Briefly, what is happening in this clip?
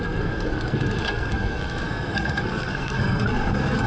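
Scuba diver breathing through a regulator, heard underwater.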